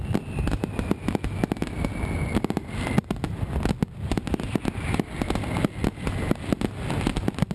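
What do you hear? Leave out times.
Mascletà: a loud, continuous, rapid string of firecracker bangs. Several whistles fall in pitch through it.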